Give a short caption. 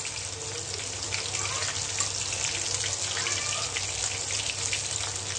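Battered chicken pakoras deep-frying in hot oil in a metal kadhai: a steady sizzle, with a few sharp clinks of a metal spoon against the pan as they are turned.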